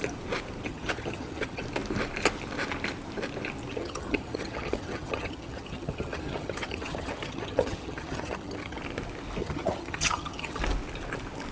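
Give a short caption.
Close-miked eating sounds: chewing and crunching of animal-style fries topped with Xtra Hot Cheetos, with wet mouth and lip smacks. The sharp crunches and clicks come irregularly, a few of them louder than the rest.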